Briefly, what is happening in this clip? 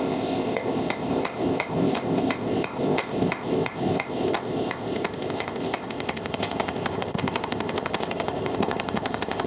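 Hammer striking red-hot file steel on an anvil: a quick, even run of sharp metallic blows.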